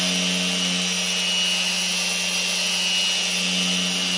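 Bosch GET75-6N random orbit sander running in turbo mode, its 150-grit disc working across an epoxy-and-wood slab: a steady motor hum with a high, even whine.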